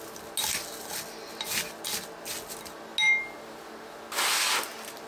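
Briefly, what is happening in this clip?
Kitchen utensils clinking and knocking against a bowl and dishes in a run of light clicks.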